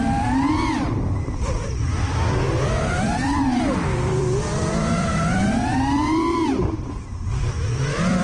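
FPV racing quadcopter's electric motors whining as the throttle is worked. The pitch climbs and then drops sharply about four times.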